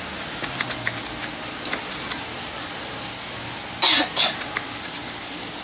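Two short coughs close together about three and a half seconds in, over faint scattered clicks of a stand-fan motor and its shaft being handled.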